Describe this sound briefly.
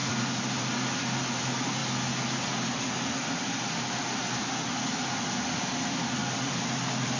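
Rice huller mill running steadily, husking paddy, with a loud, even machine drone.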